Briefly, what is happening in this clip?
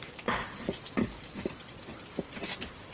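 A steady high hum of forest insects.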